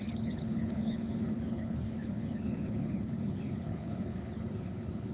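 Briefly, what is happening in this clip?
Steady low hum of a gondola cabin running along the ropeway cable.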